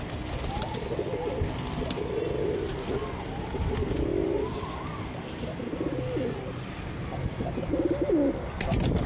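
Domestic pigeons cooing over and over, several rising-and-falling coos overlapping. A loud thump comes near the end.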